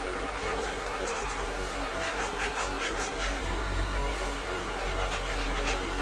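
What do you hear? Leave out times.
Felt-tip nib of a Promarker alcohol marker rubbing on paper in repeated short shading strokes, faint over a steady low hum.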